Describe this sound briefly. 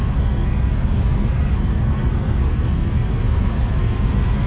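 Steady low rumble of a Tohoku Shinkansen train running at speed, heard from inside the passenger cabin.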